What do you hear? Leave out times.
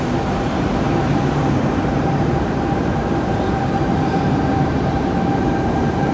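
Double-deck Sydney Trains electric train pulling out of the platform and running past, a steady hum of motors over the rumble of wheels.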